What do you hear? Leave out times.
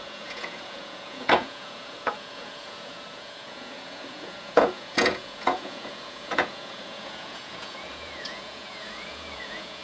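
Hard 3D-printed plastic parts being handled and set down on a wooden desk: irregular sharp knocks and clacks over a faint steady background noise.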